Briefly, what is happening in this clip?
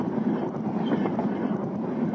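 A passenger train passing close by.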